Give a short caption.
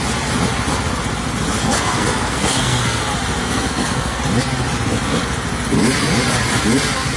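A pack of enduro dirt bikes running together on a start line, with riders blipping their throttles so that many short revs rise and fall over the steady engine noise.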